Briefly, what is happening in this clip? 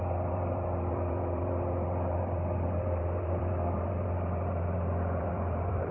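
Steady drone of a light single-engine plane's piston engine and propeller heard from inside the cabin in flight: a deep hum under a hiss.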